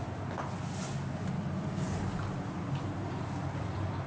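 Steady low rumble in and around a KONE traction elevator car, with a faint click about half a second in.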